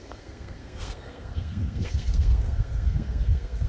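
Wind buffeting the phone's microphone: a low, gusting rumble that builds from about one and a half seconds in.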